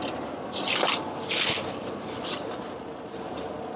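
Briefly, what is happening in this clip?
Steady engine and road noise inside a moving truck's cab, with a faint steady hum.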